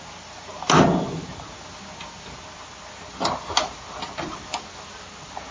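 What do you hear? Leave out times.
Kenmore top-load washer's cycle timer dial being handled and turned.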